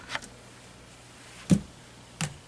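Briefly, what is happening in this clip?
Irregular clicks and knocks of hard plastic window-fan housing parts and a screwdriver being handled.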